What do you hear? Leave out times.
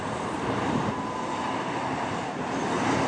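Fire engine responding through traffic.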